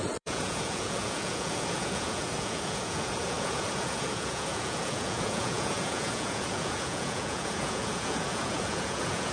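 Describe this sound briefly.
Swollen, muddy floodwater rushing and churning through a row of metal posts, a steady rush of water noise.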